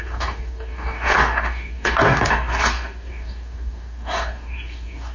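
Eating sounds from a meal out of a plastic takeout container: a few sharp clicks and short smacking noises about one and two seconds in, with a fainter one near the end.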